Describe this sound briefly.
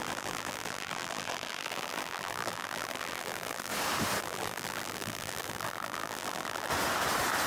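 Skis sliding and scraping over packed snow.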